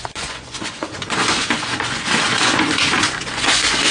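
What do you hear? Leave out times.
A sheet of paper rustling and crackling as it is rolled into a cone by hand, with dry puffed rice crunching and rattling against a steel bowl.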